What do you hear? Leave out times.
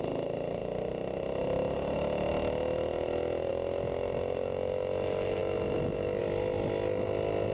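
Predator 212 single-cylinder four-stroke engine on a Doodlebug mini bike idling with a steady beat.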